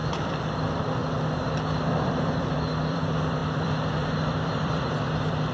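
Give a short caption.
Steady low industrial hum from a sawmill's cyclone dust collector, with two low tones held unchanging throughout.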